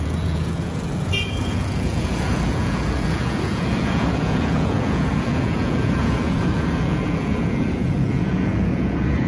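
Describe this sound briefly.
Airbus A320 jet airliner passing overhead in its climb after takeoff: a steady engine rumble that grows slowly louder.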